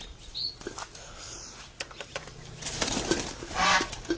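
Birds calling in a poultry pen, with scattered clicks and knocks as a plastic water dish is handled by the wire cage; the sound is loudest about two and a half to three and a half seconds in.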